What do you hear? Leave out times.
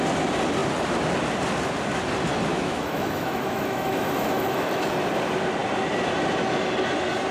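Freight train of autorack car carriers rolling past at close range: a steady, loud rumble of steel wheels on rail with clickety-clack over the rail joints and a faint held metallic ringing.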